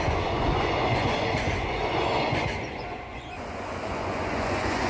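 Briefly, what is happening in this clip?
Container freight train passing at close range, its wagons' wheels running steadily along the rails.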